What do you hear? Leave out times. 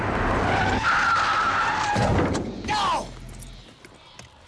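A car approaching fast and braking hard.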